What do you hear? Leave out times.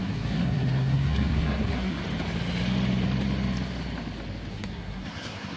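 An off-road vehicle's engine working over rough ground, its pitch rising and falling again and again.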